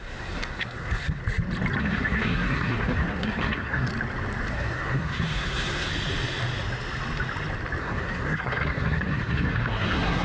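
Underwater sound picked up through a dive camera's housing: a diver's exhaled regulator bubbles rushing and burbling, with scattered small clicks throughout. It rises in over the first second, and a stronger burst of bubble hiss comes around the middle.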